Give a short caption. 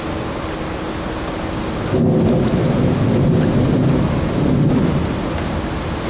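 Steady rain falling during a thunderstorm.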